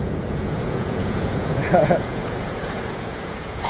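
Ocean surf breaking and washing up the beach: a steady rush of noise, with a brief vocal sound about halfway through.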